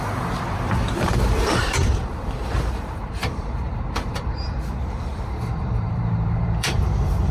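Cab noises of a 1964 Chevy C10 before its cold start: a few heavy thumps of the cab and door, then lighter clicks as the red dash toggle switches are flipped, with a sharp click near the end. A steady low hum comes in near the end; the engine is not yet running.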